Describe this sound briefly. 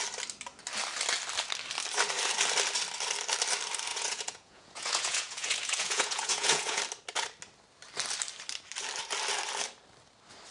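Parchment paper packets crinkling and rustling as they are handled and laid into a stainless steel pressure cooker pot, in several bursts with short pauses between.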